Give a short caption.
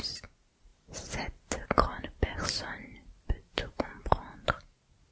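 Close, soft whispering in French, phrase by phrase with short pauses between: a whispered reading aloud.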